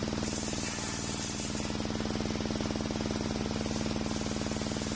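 Homemade circular table saw ripping a waru (sea hibiscus) board, the blade cutting steadily under load over a fast, even pulsing drone from its drive.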